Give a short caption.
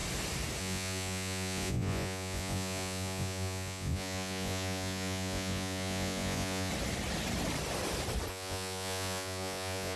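Derecho winds and driving rain blowing hard and steadily, buffeting the microphone.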